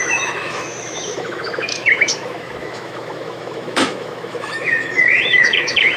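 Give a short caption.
Small songbirds singing and chirping.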